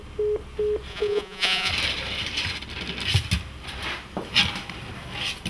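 Mobile phone earpiece sounding four short beeps of a busy tone, the call not getting through, then one higher beep. After that, several scattered knocks and scuffling noises.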